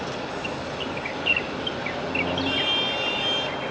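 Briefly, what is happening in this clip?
Outdoor harbour ambience.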